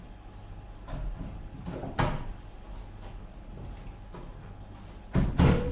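Clicks and knocks of a graphics card being fitted into a PC case, with a sharp knock about two seconds in and two loud clunks near the end, the second leaving a brief ringing tone.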